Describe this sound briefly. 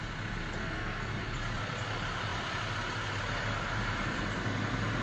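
Steady low rumble of truck and car engines in stopped highway traffic.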